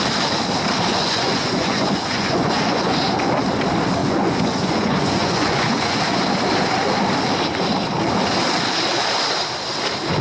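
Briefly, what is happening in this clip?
Wind rushing over the camera microphone and skis hissing and scraping on groomed snow during a downhill run.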